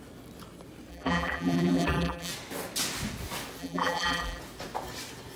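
Ceramic dishes being handled: a sudden clatter about a second in, then a few lighter knocks and sharp clicks.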